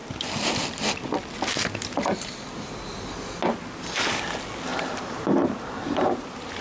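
Irregular knocks and clicks of a hand handling a plastic oil drain pan and the sump area beneath a motorcycle while warm engine oil drains into the pan.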